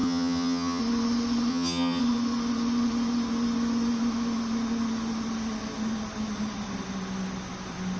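Vacuum pump of a single-chamber vacuum packaging machine running through its evacuation cycle: a loud, steady hum whose pitch sinks slowly as it runs, with a short click about one and a half seconds in.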